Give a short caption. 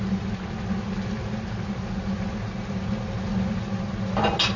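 A pepper shaker shaken over a bowl of chicken feet against a steady low hum.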